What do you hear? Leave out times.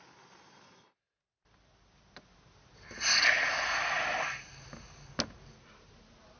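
Small clicks and knocks as a cast brass rod is fitted into a keyed drill chuck.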